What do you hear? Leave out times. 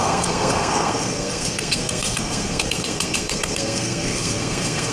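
Tent pegs being hammered into the ground.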